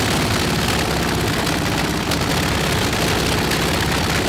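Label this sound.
radial engine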